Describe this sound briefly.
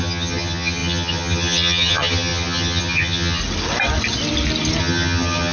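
Chicken karaage deep-frying in oil in a cast-iron skillet: a steady bubbling sizzle with a few sharp pops scattered through it.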